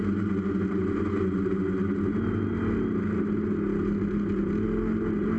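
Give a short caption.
Brushless Tiger motors and propellers of a 6S Iconic-X FPV multirotor, heard through its onboard camera in flight. They make a steady, loud, multi-tone hum whose pitch shifts slightly as the throttle changes.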